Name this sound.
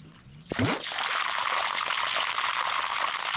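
water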